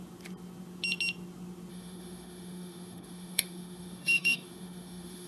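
A handheld infrared thermometer beeping twice in quick succession about a second in, and again about three seconds later as it takes its reading, with a single click between the two pairs. A faint steady low hum runs underneath.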